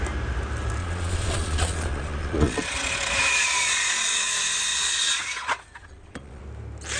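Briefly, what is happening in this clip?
DeWalt cordless circular saw cutting pressure-treated 2x4 lumber in two cuts.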